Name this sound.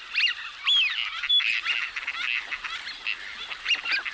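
teal duck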